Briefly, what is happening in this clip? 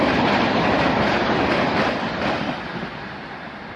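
Double-decker express passenger train passing at high speed: a steady rumble of wheels on rail with a rapid clickety-clack over the joints, fading away as the last coach goes by.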